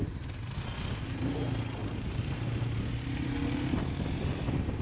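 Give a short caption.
ATV engines running under way, heard from the rider's seat: a steady low rumble, with the engine note rising briefly a few times.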